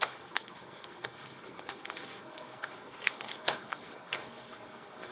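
Linear rails in plastic bags being slid and laid out by hand on a wooden bench: faint plastic rustling with light clicks and taps now and then.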